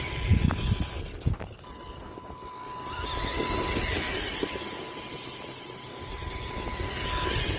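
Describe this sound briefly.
Tamiya Wild Willy 2 radio-controlled car driving: the whine of its electric motor and gears rises and falls with the throttle, with a few short lulls. Bursts of low rumble come from the tyres running over grass and paving.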